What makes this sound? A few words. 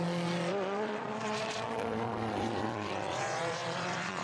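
race car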